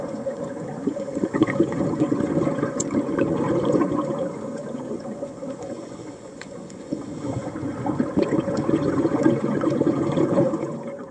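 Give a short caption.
Underwater scuba-dive audio: bubbles from a diver's regulator exhaust gurgle and rush past the camera in two long surges, with scattered sharp clicks throughout.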